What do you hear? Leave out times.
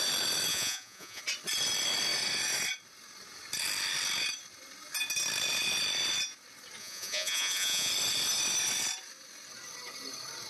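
Bench grinder wheel grinding a steel knife blade, a harsh screech with a high ringing edge.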